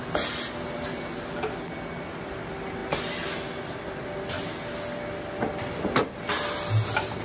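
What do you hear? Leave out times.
Corrugated-board conveyor and palletizing line running.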